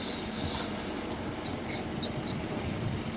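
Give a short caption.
JCB JS140 tracked excavator's diesel engine running steadily as the machine moves on its tracks, a dense low rumble with a steady hum.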